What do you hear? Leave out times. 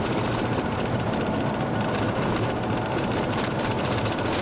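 Isuzu Giga dump truck's 380 PS diesel engine running under way on a gravel road, heard from inside the cab.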